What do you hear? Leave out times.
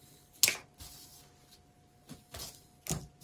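Light handling noises: scattered sharp clicks and short rustles as plastic spoons and pouring tools are moved and set down on a plastic drop sheet, with a faint steady hum underneath.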